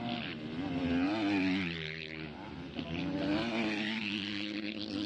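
250cc motocross bike engines revving hard as the bikes race past, the pitch climbing and dropping again and again with throttle and gear changes.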